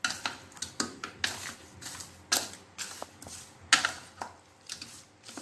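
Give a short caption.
Chopsticks stirring chopped chicken pieces in a stainless steel bowl, mixing in a marinade: irregular clinks and scrapes of the sticks against the metal bowl.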